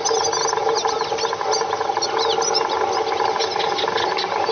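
Wild Atlantic canaries singing faintly: a long, fast twittering run of short chirps over a faint steady hum.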